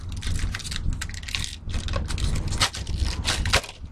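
Foil trading-card pack wrapper crinkling and being torn open by hand, in a quick run of crackly rustles with a couple of brief pauses.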